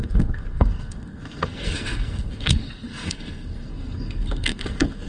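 Scattered sharp clicks and knocks of hands working the clip on the top radiator hose connector at the thermostat housing, the loudest about two and a half seconds in and two more close together near the end.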